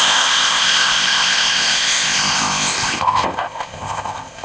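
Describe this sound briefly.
Cordless drill turning a Strikemaster Lite Flite ice auger, boring a hole through lake ice.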